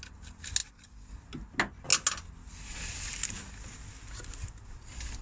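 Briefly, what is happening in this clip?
Hands fitting a coolant hose onto a Range Rover L322's auxiliary heater water pump: scattered sharp plastic clicks and knocks.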